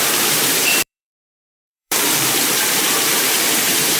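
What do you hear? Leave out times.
Heavy tropical rain pouring down in a steady, dense hiss. It is cut by four brief, abrupt silent gaps.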